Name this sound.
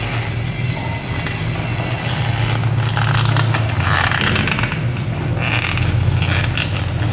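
paper money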